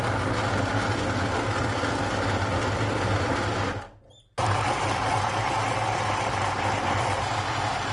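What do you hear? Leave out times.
Kenwood countertop blender grinding chopped fresh coconut into a liquid.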